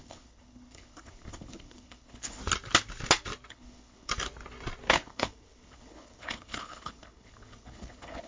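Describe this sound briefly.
Plastic DVD cases being handled.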